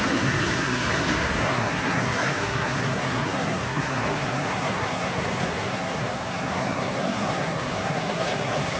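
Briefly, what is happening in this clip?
Kiddie caterpillar train ride running on its small steel-rail oval track: a steady rumble and rattle of the wheels on the rails.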